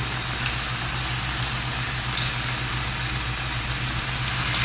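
Grated potato hash brown patties sizzling steadily in hot oil in a frying pan, with a low hum underneath.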